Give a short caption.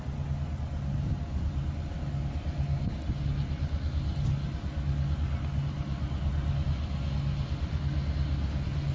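A pair of T-class diesel-electric locomotives running under power as they approach.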